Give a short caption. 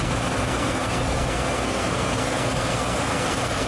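Kobelco amphibious excavator's engine running steadily under load, driving a hydraulic Dragflow HY85B dredging pump, with a steady rushing of slurry spraying from the discharge. A constant machine hum with a couple of steady tones runs underneath, with no change.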